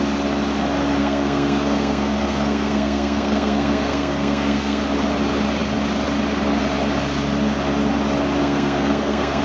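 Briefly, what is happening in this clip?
Light twin-turbine helicopter, an AgustaWestland A109, running on the ground with its rotors turning: a steady turbine whine over even rotor noise, holding the same pitch and level throughout.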